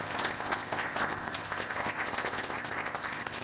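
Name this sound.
crowd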